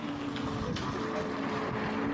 Soundscapes > Urban
7 févr., 10.31 voiture qui passe
cars passing by